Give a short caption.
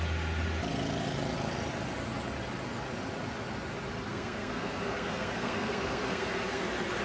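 Road traffic: motor vehicle engines running steadily.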